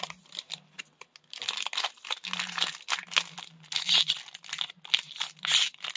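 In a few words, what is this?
foil wrapper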